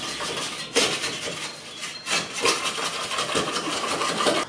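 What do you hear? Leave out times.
Steel trowel blade scraping and tapping on a concrete screed floor as wet screed mortar is pressed into drilled holes and smoothed flush. The scrapes and taps come irregularly.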